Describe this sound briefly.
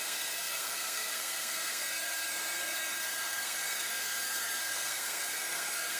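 Handheld heat gun switched on, its fan whine rising and settling into a steady high-pitched whine with a blowing hiss.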